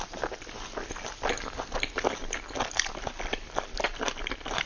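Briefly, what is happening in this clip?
Close-miked eating of large dumplings: biting and chewing, with many small, irregular wet mouth clicks.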